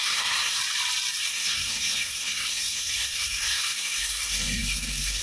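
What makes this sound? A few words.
frying food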